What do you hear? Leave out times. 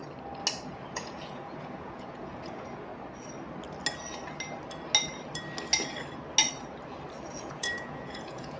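Chopsticks clinking and tapping against a ceramic noodle bowl in scattered sharp clicks, some with a short ring.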